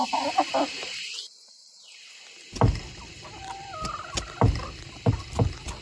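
Hens clucking, broken by a few sharp knocks, the first and loudest about two and a half seconds in.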